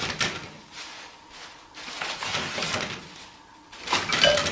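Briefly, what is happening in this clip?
A cat pawing at a sliding closet door.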